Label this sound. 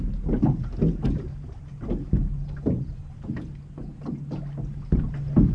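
boat hull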